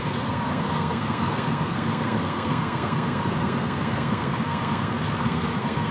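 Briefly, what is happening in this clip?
Steady rumble of a moving vehicle heard from inside its cabin, with a thin steady whine over it.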